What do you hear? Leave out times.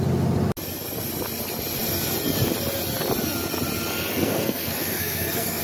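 A fishing boat's engine running steadily with the wash of sea water, under a faint whine that wavers up and down in pitch.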